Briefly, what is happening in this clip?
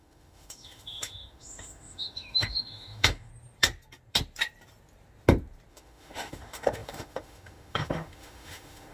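Kindling being chopped: sharp, irregular chops of a blade into wood, sometimes two or three in quick succession.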